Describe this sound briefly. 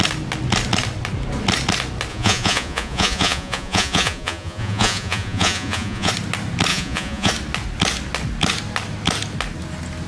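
Poseidon FMG-9 gas blowback airsoft replica firing in semi-automatic.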